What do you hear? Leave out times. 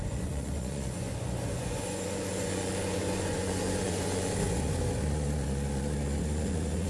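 Patrol boat's engines running at speed, a steady low drone under a rushing noise of wind and water.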